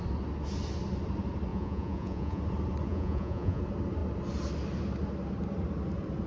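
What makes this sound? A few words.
freight train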